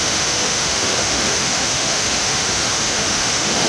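Steady rushing hiss of a Boeing 787 flight deck while taxiing, with both engines running at idle; it holds even throughout.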